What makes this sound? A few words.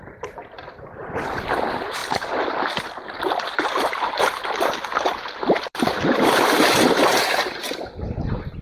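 water splashing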